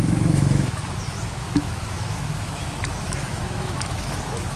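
Outdoor ambience. A low rumble fades out about a second in, and a steady hiss follows with short high chirps about once a second. One sharp click comes near two seconds in.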